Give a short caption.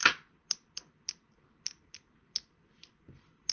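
Small silver magnetic balls (neodymium sphere magnets) clicking sharply as they snap onto one another while a shape is built from them.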